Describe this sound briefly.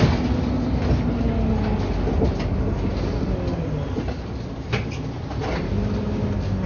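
Güleryüz Cobra GD-272LF city bus heard from inside the cabin at the front while driving: the engine's pitch rises and falls as the bus pulls through a turn and gathers speed, with a few short cabin rattles.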